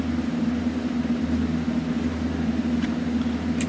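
A steady low hum of room background, with a faint click near the end.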